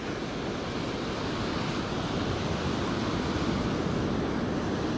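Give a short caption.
Ocean surf breaking and white water washing up the beach, a steady rush of waves.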